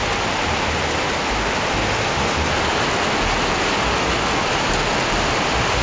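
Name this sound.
rain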